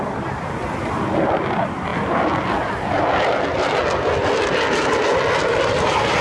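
Engine noise from a military jet making a low pass at an air show, growing steadily louder as it approaches.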